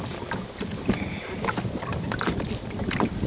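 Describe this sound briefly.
Low, steady wind rumble on the microphone with many small clicks and knocks of fishing tackle being handled in the boat.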